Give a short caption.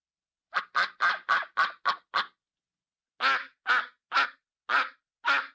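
Duck quacking in three runs of repeated quacks, roughly seven to ten quacks each.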